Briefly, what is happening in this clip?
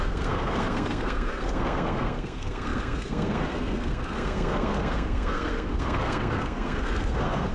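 Mountain bike rolling along a dry dirt singletrack: tyre noise over dirt and loose stones with the bike rattling over bumps, and a steady rumble of wind on the camera mic.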